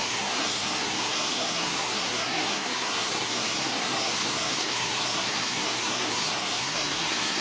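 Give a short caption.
Spokane River's falls and rapids near flood stage: a loud, steady rush of whitewater that never lets up.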